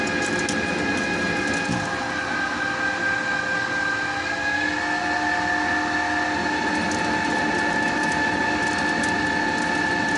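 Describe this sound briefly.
Chinese-made CNC lathe running a G71 roughing cycle on bar stock: several steady whines from the machine shift in pitch a few times over a constant running noise.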